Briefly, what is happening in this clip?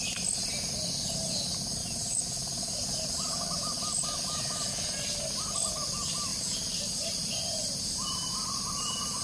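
Outdoor nature ambience: a steady high insect drone.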